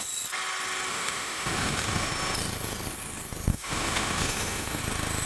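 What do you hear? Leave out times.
Large bandsaw running, its blade cutting a curved outline through a thick wooden board; the cutting noise dips and returns again and again as the piece is steered through the curves.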